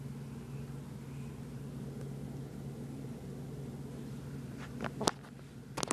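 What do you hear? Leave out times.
A steady low hum with a handful of scattered sharp clicks and light knocks as a Denix Luger P08 replica pistol is handled close to the microphone.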